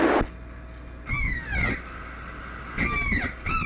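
Short squeals falling in pitch from a CB radio's speaker, coming in pairs about a second in and again near the end, over a low hiss.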